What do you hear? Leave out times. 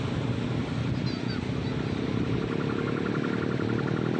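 Surf washing up a sandy beach, a steady rushing hiss.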